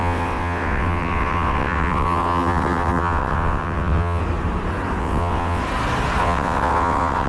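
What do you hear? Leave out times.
Street traffic.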